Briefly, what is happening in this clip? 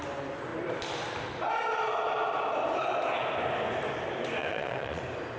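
Table tennis balls clicking off bats and tables in a large, echoing hall where several tables are in play, with people's voices and calls in the background.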